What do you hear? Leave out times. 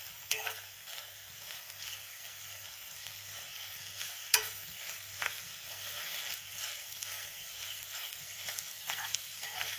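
Chopped bacon sizzling in a cast-iron frying pan during its final fry, stirred with a metal spoon that scrapes and clinks against the pan now and then.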